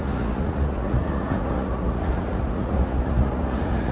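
Steady low background rumble on a cruise ship's open top deck, with a faint steady hum underneath.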